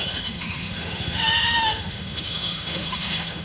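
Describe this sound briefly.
Goats bleating.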